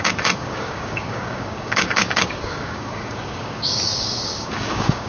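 Two rapid bursts of camera shutter clicks, four clicks each, about two seconds apart. After them comes a short buzzy call, then a thin, high repeated note near the end.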